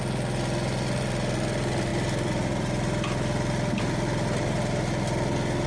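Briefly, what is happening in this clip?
Single-screw palm fruit oil press running as it presses palm fruit, a steady machine hum from its drive.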